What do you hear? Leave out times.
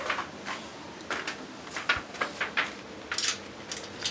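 Plastic sheeting over a milling machine's table being handled: about a dozen short, irregular crinkles and light clicks.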